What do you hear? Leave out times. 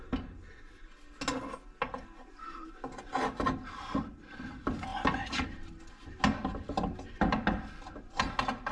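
Metallic ratcheting clicks and clanks in irregular bursts as a compressed front coil spring and its compressor are worked into place on the lower control arm.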